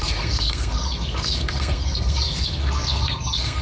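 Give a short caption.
Birds chirping in a constant, rapid stream of short falling high notes, with occasional clucks of chickens. Metal spoons clink on plates now and then.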